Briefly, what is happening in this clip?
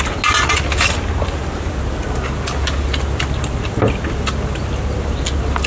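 Tableware being handled: glass bowls, plates and utensils clinking and tapping on a wooden table.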